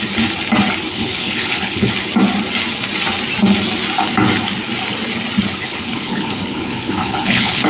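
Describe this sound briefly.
Wooden spoon stirring raisins, carrots and almonds in a nonstick frying pan, knocking and scraping against the pan at irregular intervals, over a light sizzle of the food roasting in a little oil.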